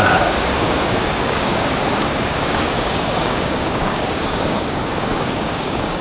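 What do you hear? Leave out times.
River rapids rushing steadily below.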